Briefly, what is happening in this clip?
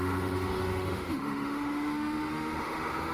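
Yamaha MT-15's 155 cc single-cylinder engine accelerating hard under full throttle, its pitch rising steadily.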